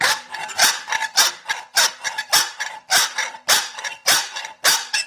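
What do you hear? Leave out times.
Hacksaw with a brand-new Lenox blade cutting through a metal plate held in a bench vise.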